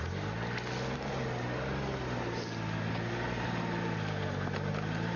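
All-terrain vehicle engine revving up right at the start and holding high revs under load, its pitch wavering, with a brief dip near the end before it climbs again.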